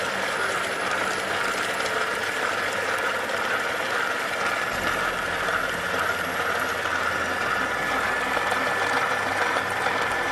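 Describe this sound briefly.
Kenwood food processor running steadily at speed, a high whine over a rushing whir, as it purées basil, pine nuts, garlic and oil into pesto.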